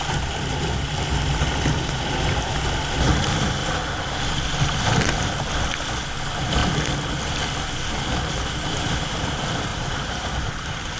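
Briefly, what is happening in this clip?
Water rushing and splashing along a sea kayak's hull as it surfs small waves, heard close up from a deck-mounted camera, with a few louder surges of splashing.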